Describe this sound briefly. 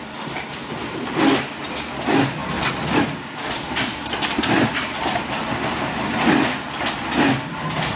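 Magellan corrugated boxmaker running, giving a steady mechanical noise with frequent sharp knocks and clacks.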